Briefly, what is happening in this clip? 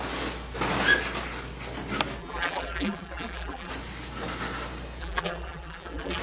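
Chess pieces set down and slid on a small chessboard: irregular light clicks and handling scuffs, with one sharper knock late on.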